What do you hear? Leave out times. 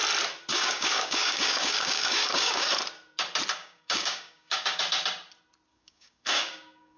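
Air impact wrench hammering in bursts as it loosens fasteners on a Harley shovelhead rocker box.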